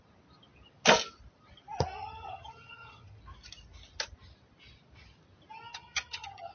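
A shot from a carved traditional Javanese jemparingan bow: the bowstring snaps sharply on release about a second in, followed by a lighter knock about a second later. Two short wavering pitched calls come about two and a half and about six seconds in, with a few small clicks between them.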